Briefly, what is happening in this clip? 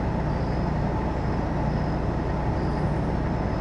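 John Deere 9500 combine's diesel engine and machinery running steadily as a deep, even drone.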